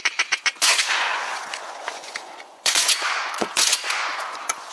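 Three shotgun shots during a duck hunt over open marsh water: one about a second in, then two close together near the three- and four-second marks. Each shot leaves a long echo rolling away. The shots follow a fast rattling chatter at the start.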